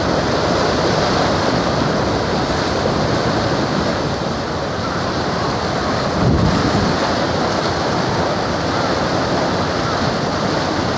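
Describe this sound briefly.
Wind buffeting the microphone over waves lapping the shore.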